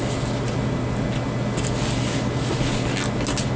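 Steady low background hum, with a few faint scratchy ticks and rustles of hands handling the headphone box.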